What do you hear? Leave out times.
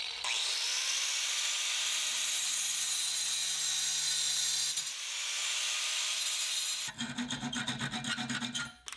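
Small cordless cut-off tool with a thin abrasive wheel grinding through a steel mounting bracket clamped in a vise.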